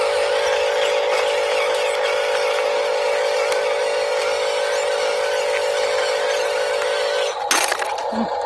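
Steady electric-motor and gear whine from a Huina remote-control truck driving. About seven and a half seconds in there is a sharp click, after which the whine carries on at a slightly higher pitch.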